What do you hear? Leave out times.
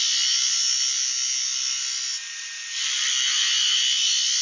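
A 5/8-inch bowl gouge cutting the face of a spinning wooden disc on a wood lathe: a loud, steady hiss of shavings being cut, broken by short pauses when the tool comes off the wood.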